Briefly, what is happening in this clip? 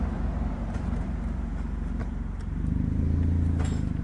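Hands unplugging wiring connectors and handling the plastic door panel of a Chevrolet Malibu.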